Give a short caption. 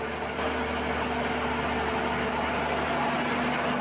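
Steady whirring drone of a small motor.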